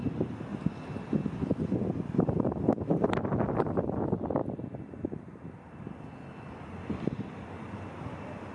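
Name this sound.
ambient rumble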